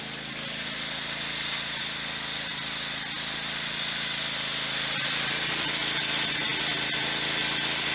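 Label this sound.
riding mower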